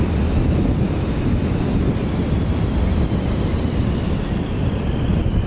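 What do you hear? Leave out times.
Car driving fast on a gravel road: a steady low rumble of tyres on gravel and wind, over an engine note that slowly rises and falls with the car's speed.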